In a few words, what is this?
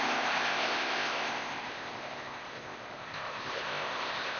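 ocean surf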